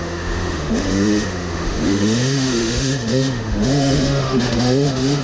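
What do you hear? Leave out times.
Yamaha YZ250 two-stroke dirt bike engine being ridden hard on a trail.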